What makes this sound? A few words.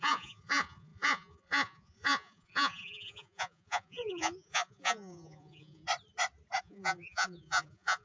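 goose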